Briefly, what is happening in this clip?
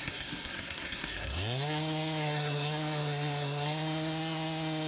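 A few scattered clicks and clanks from handling the chainsaw mill's metal frame.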